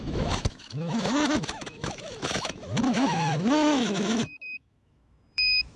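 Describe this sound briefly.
FPV miniquad's brushless motors whine up and cut out as the quad crashes into a tree.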